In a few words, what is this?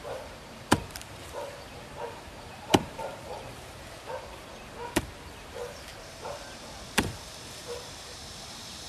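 chopping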